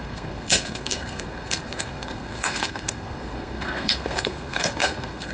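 Sharp plastic clicks and snaps, scattered at irregular moments, from fingers prying at a small round clear plastic tag case to open it.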